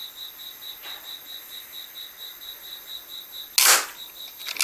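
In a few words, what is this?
air rifle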